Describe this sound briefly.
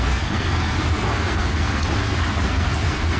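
Steady rain falling onto standing floodwater and nearby surfaces, with scattered sharp drip ticks and a steady low rumble underneath.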